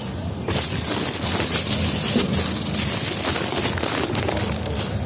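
Phone handling noise: a bump on the microphone at the start, then several seconds of close, dense rustling and crinkling as the phone rubs against a jacket.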